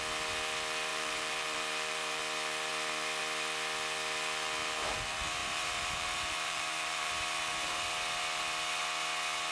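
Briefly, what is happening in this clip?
An engine running steadily, an even hum whose pitch steps slightly a few times, with a few low thumps.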